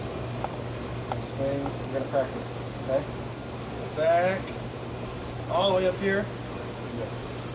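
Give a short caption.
A steady, high-pitched chorus of insects, crickets or similar, runs without a break over a low steady hum.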